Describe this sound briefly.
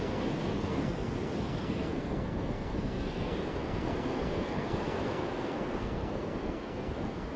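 Surf breaking over a shallow rock reef and washing up a sandy beach: a steady, unbroken wash of waves.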